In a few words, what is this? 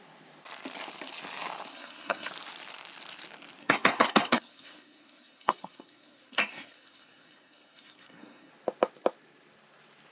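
frying pan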